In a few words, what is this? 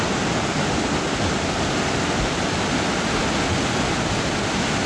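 surf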